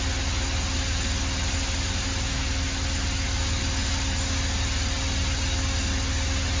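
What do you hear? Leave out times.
Pedrazzoli Bend Master 75 CNC tube bender powered up and standing at rest, its power unit giving a constant hum: a low drone with a steady mid-pitched tone and an even hiss over it.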